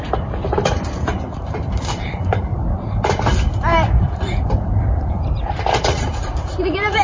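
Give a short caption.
Playground swing going back and forth, its metal chains jingling and clinking in short irregular bursts, over a steady low rumble.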